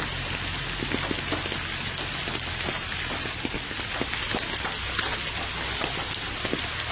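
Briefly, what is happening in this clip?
Steady rain falling into a puddle and onto wet ground, many separate drops ticking against the water over a constant hiss.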